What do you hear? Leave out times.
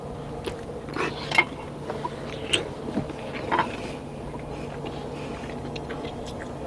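A man chewing a bite of pot roast.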